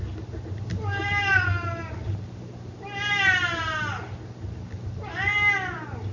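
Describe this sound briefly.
Domestic cat meowing repeatedly.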